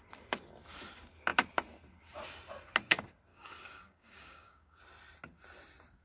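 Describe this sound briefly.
Several sharp knocks from handling a plastic engine-oil jug over the engine.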